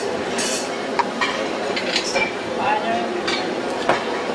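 Busy ambience of a crowded clay workshop: background chatter with scattered sharp clicks and clinks of tools and objects knocked on work tables, the loudest about four seconds in.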